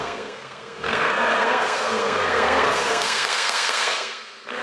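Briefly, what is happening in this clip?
BMW F30 320i's turbocharged four-cylinder engine revved in repeated short blips, about fifteen, heard at the exhaust. As the revs fall after each blip there is popping and crackling from a pop-and-bang exhaust tune.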